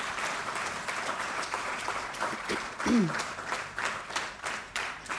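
Audience applauding: a dense, steady applause that thins toward the end into more separate claps. A short voice is heard briefly a little past the middle.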